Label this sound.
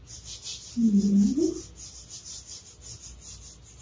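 paintbrush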